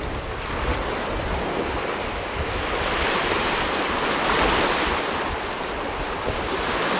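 Small waves washing and breaking on a rocky shore, swelling to their loudest about halfway through, with wind gusting on the microphone.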